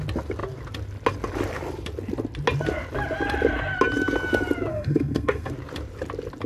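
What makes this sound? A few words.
cooking pot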